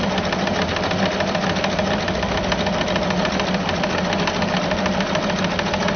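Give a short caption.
Janome electric sewing machine stitching steadily through fabric.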